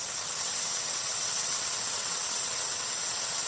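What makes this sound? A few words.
hiss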